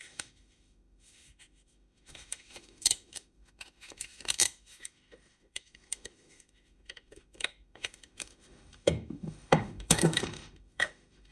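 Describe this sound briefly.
Plastic clicks, scrapes and rubbing from a powerline Ethernet adapter's white plastic housing being pried open by hand and its circuit board and plug assembly pulled out.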